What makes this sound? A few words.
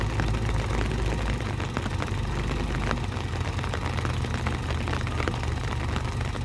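tractor engine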